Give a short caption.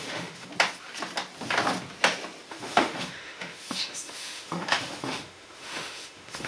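Hands kneading a large ball of sweet yeast dough for paska.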